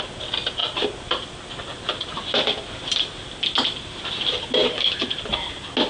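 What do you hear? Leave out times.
Small cardboard box being handled and worked by hand on a table: irregular light clicks and taps.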